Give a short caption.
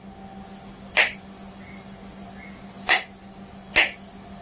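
Sharp clicks of a wall-type switch on a plug board, flicked on and off over and over to switch a repaired LED bulb.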